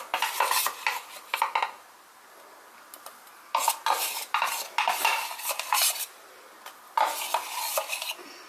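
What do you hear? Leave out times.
A spoon clinking and scraping against a pot in three spells of quick strokes with short pauses between, as cornstarch is stirred into strawberry sauce.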